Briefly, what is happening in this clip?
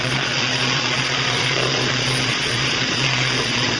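Cordless drill running at full speed, spinning a homemade styrofoam grinder drum while a piece of styrofoam is pressed against it and chewed up. A steady motor hum under a loud, even scratching hiss of the foam being shredded.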